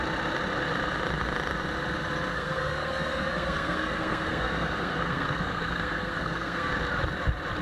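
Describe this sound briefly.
Go-kart engine running at speed, heard on board, its pitch rising and falling slowly in long glides, over a constant rush of noise.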